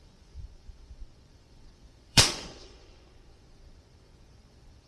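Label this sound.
air rifle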